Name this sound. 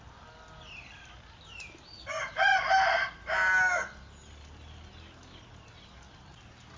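rooster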